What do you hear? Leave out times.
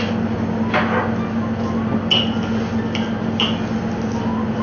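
A plastic lid twisted off a jar of marshmallow Fluff with a few clicks and knocks.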